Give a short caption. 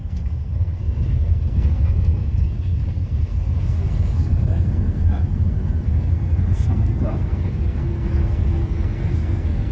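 Steady low drone of an intercity coach's engine and tyres at highway speed, heard from inside the cabin.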